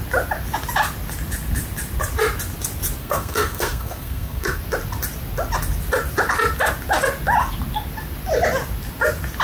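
A Senegal parrot making a string of short, soft clicks and squeaks at an irregular pace, coming thickest around five and a half to seven and a half seconds in.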